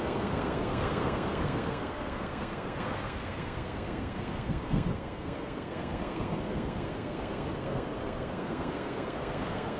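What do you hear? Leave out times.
Mediterranean surf washing onto the beach.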